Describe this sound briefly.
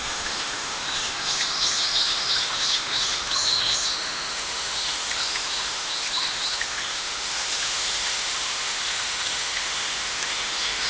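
Steady hiss of a small forest stream running over rocks. Over it a bird sings four bursts of rapid high chirping trills.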